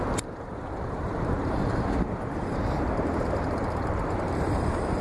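Wind buffeting the microphone over the rush of moving river water, an even roar with no steady tone. A single sharp click comes about half a second in.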